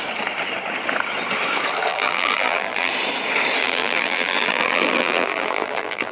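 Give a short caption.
Brushless-powered Traxxas Stampede 4x4 RC monster truck (Castle Mamba Monster 2 motor and speed controller) driving on gravel: the electric motor whines up and down and the tyres crunch over the stones.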